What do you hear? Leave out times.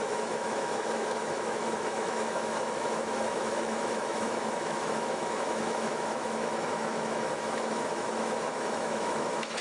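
1952 Brown & Sharpe automatic lathe running, machining small rivets.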